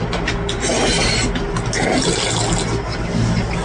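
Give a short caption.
A person slurping cold buckwheat noodles (naengmyeon) in broth and chewing.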